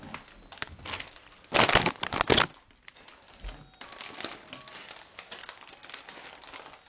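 Plastic snack bag crinkling as it is handled, with a loud burst of crinkling about one and a half seconds in that lasts about a second.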